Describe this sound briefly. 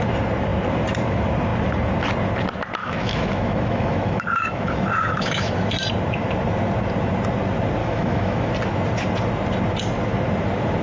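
Ring-pull metal pet-food can being opened by hand.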